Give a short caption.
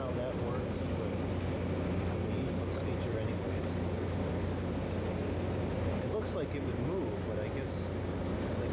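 Frigidaire FHWC253WB2 25,000 BTU wall air conditioner running on cool, its fan giving a loud, steady rush of air over a low hum.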